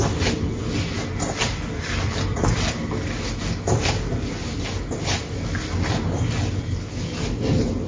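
Hands kneading wheat-flour dough mixed with chopped dill in a metal bowl: a quick, irregular run of short, soft sounds.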